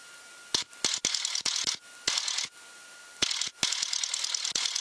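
Crackling radio static over the aircraft's headset intercom, full of fast clicks. It drops out several times to a faint steady tone. The airport weather broadcast frequency is off air while its recording is being updated.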